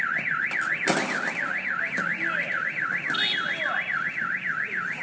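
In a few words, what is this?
car alarm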